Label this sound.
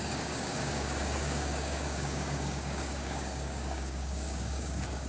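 truck engine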